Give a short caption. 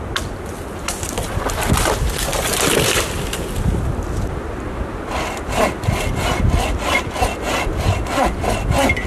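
Folding hand saw cutting through a dead fallen branch in quick, regular back-and-forth strokes, in two long spells with a short pause between them. A couple of sharp knocks come before the sawing starts.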